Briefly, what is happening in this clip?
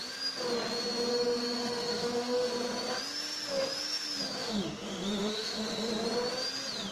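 Hand-held immersion (stick) blender running in a pot of liquid broth and chickpea-flour gravy base. Its motor whine swings up and down in pitch as it works through the liquid.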